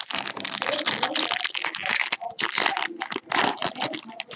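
Foil wrapper of an Upper Deck Ice hockey card pack being torn open and crinkled by hand: a dense run of crackling and rustling that thins out near the end.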